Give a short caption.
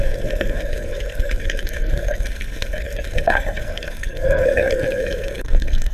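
Muffled underwater water noise recorded through a GoPro's waterproof housing: sloshing and gurgling, with scattered small clicks.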